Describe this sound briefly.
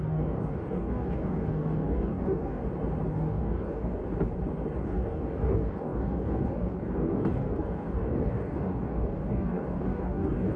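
MBTA Red Line subway train running at speed, heard from inside the passenger car: a steady rumble of wheels on the rails.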